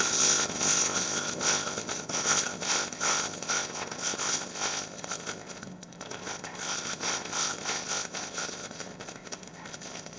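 Small hobby RC servos driving the wing's elevon pushrods, a busy whirring and gear-chattering sound of many quick repeated movements, with a brief pause about six seconds in.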